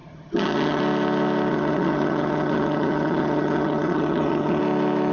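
Riverboat's departure signal: one long, very loud blast on its horn, a steady chord of several tones that starts about half a second in and cuts off sharply near the end.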